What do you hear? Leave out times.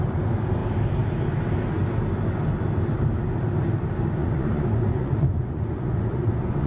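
Steady road and wind noise inside the cabin of a VW Touran converted to electric drive, cruising at motorway speed, with no engine sound under it.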